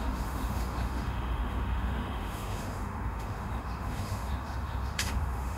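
A small songbird calling: groups of short, falling high chirps, with a held high trill between them, over a steady low rumble. A single sharp click comes about five seconds in.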